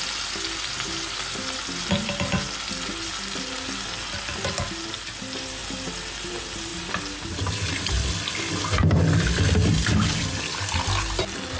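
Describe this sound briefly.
Chopped tomatoes and spices frying in hot oil in a frying pan.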